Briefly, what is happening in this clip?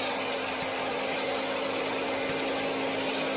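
Small motor of a DIY mini tractor and thresher machine running steadily, its whine held at one pitch.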